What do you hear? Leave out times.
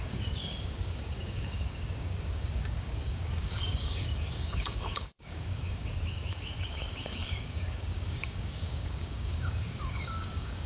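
Outdoor ambience over a steady low rumble.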